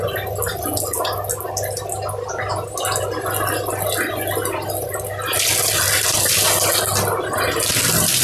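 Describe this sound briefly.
A jet of water from a homemade pump, driven by a used washing-machine motor, spraying and splashing onto wet wooden planks over a low steady hum.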